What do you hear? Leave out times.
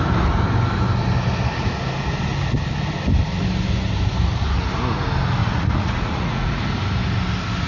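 Car wash dryer blowers running: a steady rush of air with a low hum and a faint high whine.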